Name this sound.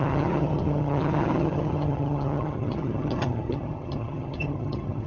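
truck engine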